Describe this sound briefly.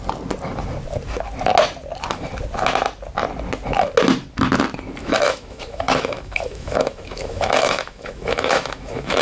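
Close-miked crunchy chewing: a person biting and chewing something hard and brittle.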